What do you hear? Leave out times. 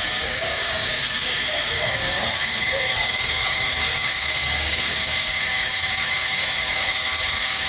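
Pen-style rotary tattoo machine running steadily while shading skin, a continuous high mechanical whir.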